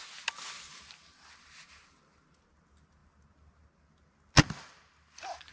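A suppressed .30-calibre Hatsan Mod 130 QE break-barrel air rifle fires once, about four and a half seconds in, with a single sharp report. Before the shot there are a couple of clicks and some rustling as the rifle is handled, then it goes quiet.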